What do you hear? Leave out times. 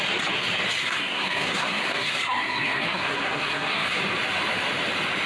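Croissant rolling machine running, its conveyor belts and steel rollers turning with a steady mechanical rattle.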